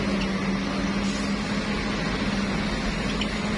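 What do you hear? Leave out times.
Heavy tipper truck's diesel engine running steadily while its hydraulic hoist raises the dump body to tip a load of dirt.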